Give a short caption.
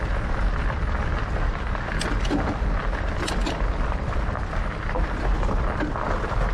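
A Trek Farley 5's 5-inch fat tires rolling over a gravel trail at a slow riding pace.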